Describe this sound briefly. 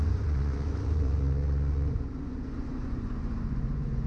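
Sea-Doo Wake Pro 230 personal watercraft running at speed, its three-cylinder Rotax engine droning steadily over hissing water spray and wind on the microphone.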